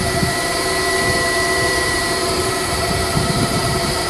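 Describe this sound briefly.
Geared traction elevator machine starting up.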